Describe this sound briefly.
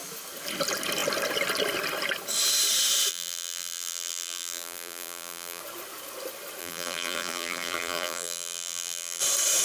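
Scuba diver breathing through a regulator underwater: a hissing inhale.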